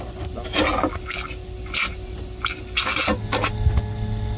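Handling noises as the camper heater's antifreeze reservoir is opened: a series of sharp clicks, knocks and scratchy scrapes, about six in four seconds. Faint steady tones come in near the end.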